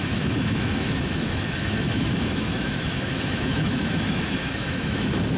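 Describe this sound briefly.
Freight train of tank cars rolling past: a steady, loud rumble of steel wheels on rail, with faint thin high steady tones above it.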